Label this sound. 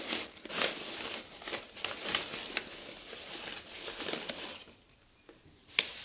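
paper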